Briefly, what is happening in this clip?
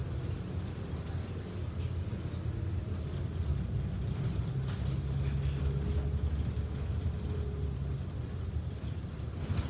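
Inside a moving transit bus: steady low engine and road rumble with a faint whine that rises and falls as the bus speeds up and slows.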